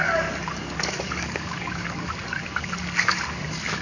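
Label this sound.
rooster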